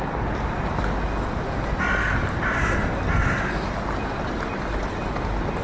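A crow cawing three times in quick succession, over a steady hum of open-air street background.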